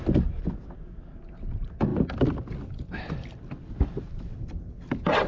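Water splashing and sloshing against a plastic fishing kayak's hull in several short bursts, over a low, steady rumble of wind on the microphone.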